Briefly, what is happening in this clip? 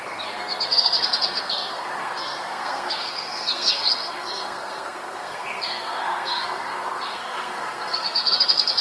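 Summer-morning room ambience: small birds chirping and trilling over a steady low background hiss.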